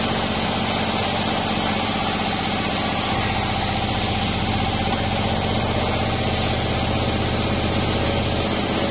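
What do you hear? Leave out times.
Large band sawmill running with a steady mechanical drone while sawing cananga (ylang-ylang) logs into beams.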